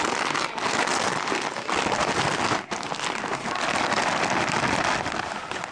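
Gift wrapping paper crinkling and rustling as a present is unwrapped by hand, in several loud bursts that ease off near the end.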